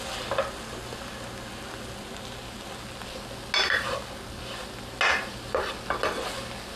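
A spoon stirring sautéed onions, bell pepper and spices in a stainless steel skillet, scraping and knocking against the pan now and then, mostly in the second half, over a low steady sizzle.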